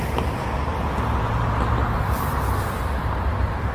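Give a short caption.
Outdoor street ambience: a steady traffic rumble with wind on the microphone, and a few vehicles swelling past and fading.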